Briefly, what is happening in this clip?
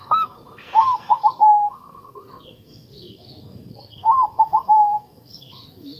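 Zebra dove (perkutut) cooing.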